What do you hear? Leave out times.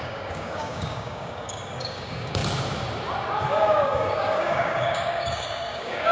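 Volleyball being played in a large echoing gym: sharp knocks of hands hitting the ball and the ball striking the hardwood floor, among the players' distant calls and chatter.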